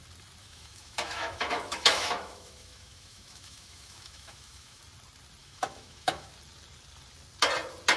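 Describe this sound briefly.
Chicken and udon noodles sizzling steadily on a Blackstone flat-top gas griddle.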